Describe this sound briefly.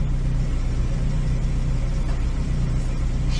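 A car running, heard from inside the cabin as a steady low hum.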